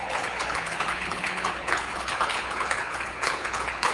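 Applause: a group of people clapping hands, with many separate claps standing out.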